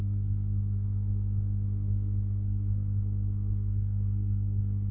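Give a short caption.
Steady low electrical hum with a ladder of overtones, unchanging throughout.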